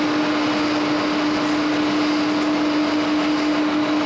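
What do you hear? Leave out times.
The four CFM56 jet engines of an Airbus A340-300 running at taxi idle: a loud, steady whine over a continuous rumble.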